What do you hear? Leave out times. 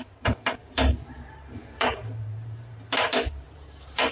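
Steel spoon clinking and scraping against a non-stick frying pan as butter is pushed around the hot pan: about a dozen irregular knocks and short scrapes.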